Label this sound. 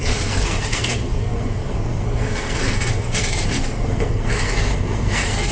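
rubbing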